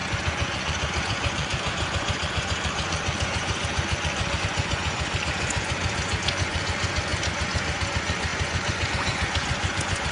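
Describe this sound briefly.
An engine running steadily at constant speed, with an even, rapid chugging pulse.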